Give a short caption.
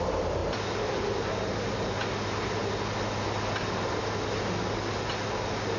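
Werkspoor drop-valve stationary steam engine with Meier-Mattern hydraulic valve gear running steadily amid other sugar-mill machinery: a loud, continuous mechanical din with a steady low hum. The tone of the noise changes a few times.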